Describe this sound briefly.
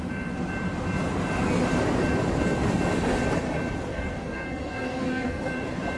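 Mixed freight train of boxcars, covered hoppers and tank cars rolling past.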